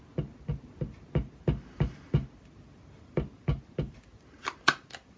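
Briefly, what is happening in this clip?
An archival ink pad dabbed repeatedly onto a rubber stamp on an acrylic block.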